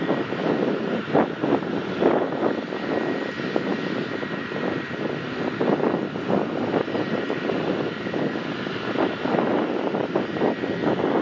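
Volvo wheel loader's diesel engine running hard as it dumps chicken litter from its bucket into a manure spreader. The sound is a dense rushing rumble with frequent brief surges and a faint steady high whine.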